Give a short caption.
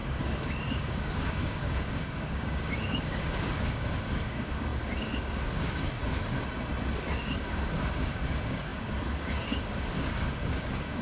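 A long string of freight tank cars rolling past on jointed track: a steady low rumble of wheels on rail.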